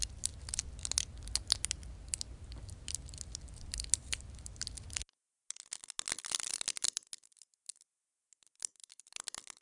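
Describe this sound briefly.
Thin sheets being crumpled in several separate takes, a dense crackle of many small clicks, alternating between real recordings and physically simulated crumpling sounds. First a plastic shopping bag.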